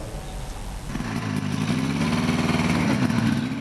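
Buran snowmobile engine running and pulling away, growing steadily louder for a couple of seconds and then dropping away near the end.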